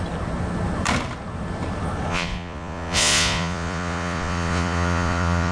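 Yoro Railway 600 series electric train standing at the platform with a steady low hum. Two sharp clunks come about a second and a quarter apart, then a short hiss about three seconds in that fades within half a second.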